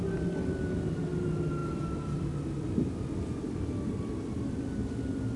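Electric commuter train heard from inside the carriage, its traction motors whining with a slowly falling pitch as it brakes into a station, over a steady rumble of wheels on rail. A single knock about two and a half seconds in.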